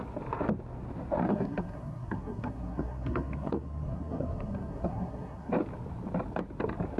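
Pedal-drive kayak being pedalled: a steady low rumble with scattered sharp knocks and clicks from the drive mechanism and knocks on the plastic hull.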